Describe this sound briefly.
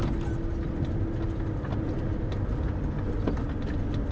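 Heavy truck driving, heard from inside the cab: a steady low engine and road rumble with a constant engine hum.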